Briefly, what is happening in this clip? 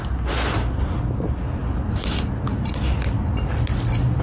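Jindo dog chewing on a big whole fish: irregular crunches and sharp clicks of its teeth biting into the fish.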